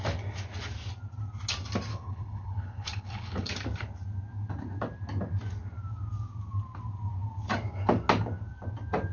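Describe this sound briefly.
Police siren wailing.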